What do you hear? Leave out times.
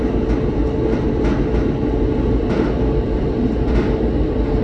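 Amana electric dryer (Whirlpool-built) running a drying cycle: the drum turning and the blower running with a steady rumble, and scattered clicks and knocks throughout.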